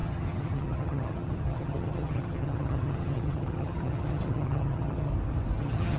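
Scania L94UB city bus's rear-mounted engine idling with a steady low rumble, heard from inside the passenger cabin.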